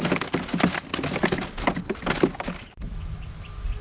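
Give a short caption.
Handling noise from a fisherman unhooking a just-caught bream and working his rod and tackle in a small boat.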